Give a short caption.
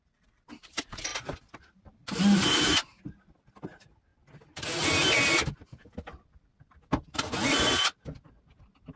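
Cordless drill-driver driving screws to join cabinet face frames.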